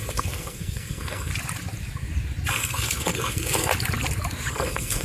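Small splashes and trickles of shallow water as a child wades and feels through it with his hands, with a couple of sharper splashes about halfway through, over a low steady rumble.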